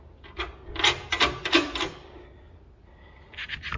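Small metal clicks and scrapes of a split lock washer and nut being handled and fitted onto a bolt through a steel hanger strap: a quick run of clicks about a second in, then a short clatter near the end.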